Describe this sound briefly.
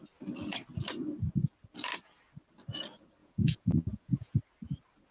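Irregular clicking and tapping of a computer mouse and keyboard as a drawing is edited on screen.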